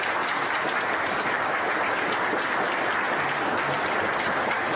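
Audience applauding: the steady clapping of many hands.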